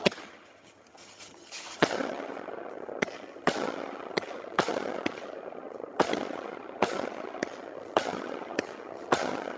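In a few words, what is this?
firework cake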